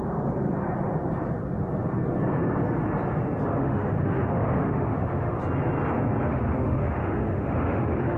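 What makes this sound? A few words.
jet airliner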